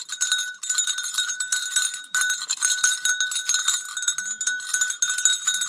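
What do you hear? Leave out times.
Bells worn by a flock of sheep jingling steadily.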